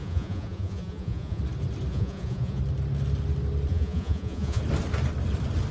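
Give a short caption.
Inside a moving transit bus: steady low engine and road rumble with a faint whine that rises and falls as the bus speeds up and slows.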